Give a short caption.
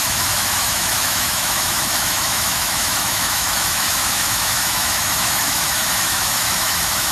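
Water jets of an illuminated decorative fountain splashing down into the basin: a continuous, even hiss of falling water.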